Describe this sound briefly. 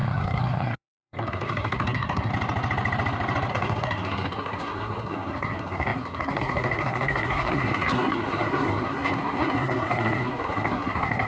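Swaraj 735 FE tractor's three-cylinder diesel engine running steadily under load while it pulls a reversible plough through the soil.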